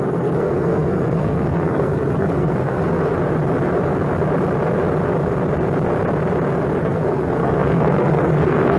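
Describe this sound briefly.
Kilauea lava fountain erupting.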